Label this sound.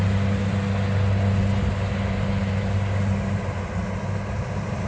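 combine harvester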